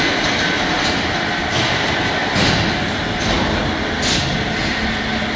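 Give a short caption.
Automated transport cart running through a concrete service tunnel: a steady rolling rumble with a faint motor whine and scattered sharp clicks.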